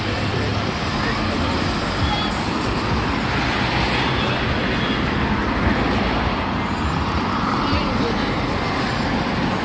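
Busy city street ambience: steady traffic noise with people talking in the background.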